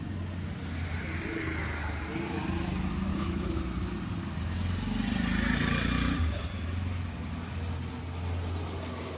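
Electric breaker (demolition) hammer running steadily.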